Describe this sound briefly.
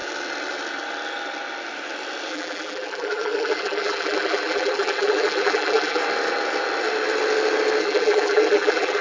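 Electric hydraulic pump of a 1:14.5 scale Wedico RC CAT 345D LME excavator whining as it works the boom and bucket, its steady tone dropping in and out in stretches as the controls are moved.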